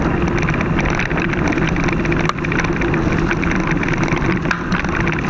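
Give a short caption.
Mountain bike riding down a dirt woodland singletrack, heard from a camera mounted on the bike or rider: a steady rumble and rattle of tyres and frame over the trail.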